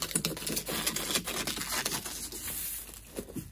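Clear protective plastic film being peeled off a basketball backboard, crinkling and crackling as it comes away, denser at first and thinning out near the end.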